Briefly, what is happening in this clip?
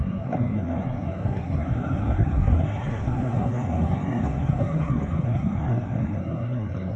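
Double-deck electric tram running along its track as it approaches and passes: wheels rumbling and clicking over the rails.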